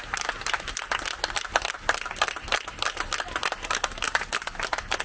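A crowd clapping: a dense, irregular patter of many hands clapping together.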